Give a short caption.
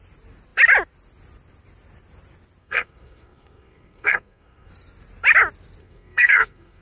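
Female grey francolin calling.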